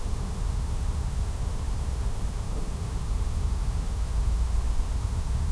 Berlin, Tempelhofer Feld - former shooting range, ambience
00:00 Berlin, Tempelhofer Feld